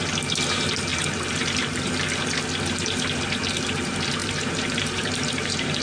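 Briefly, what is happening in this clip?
Hot oil sizzling steadily with a dense patter of fine crackles as food deep-fries.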